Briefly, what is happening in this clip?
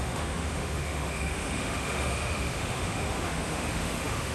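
Busy city street at night: a steady low rumble of passing traffic, with faint voices of people nearby.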